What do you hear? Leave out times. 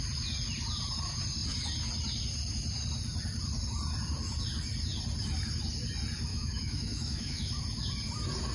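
Forest ambience: insects keep up a steady high drone while birds chirp, with a low background rumble.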